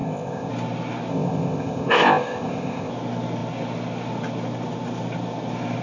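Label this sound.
room tone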